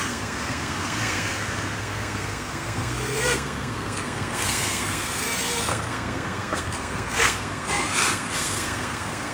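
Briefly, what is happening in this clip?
Steady outdoor background noise with road traffic, a low hum that rises and falls, and a few brief louder sounds.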